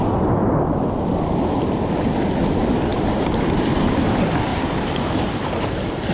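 Whitewater rushing and splashing around a kayak's hull as it rides the shore break in to the beach, with wind rumbling on the microphone; the hiss of spray fills in about a second in.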